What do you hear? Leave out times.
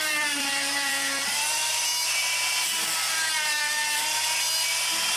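Handheld power tool cutting an opening for a switch box into drywall.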